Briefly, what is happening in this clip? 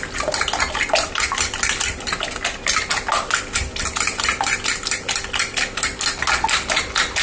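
A metal fork beating a runny egg and cream batter in a bowl.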